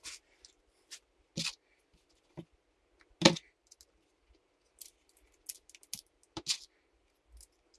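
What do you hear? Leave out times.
Small parts of an RC car's centre differential being handled and set down on a workbench: scattered light clicks and taps.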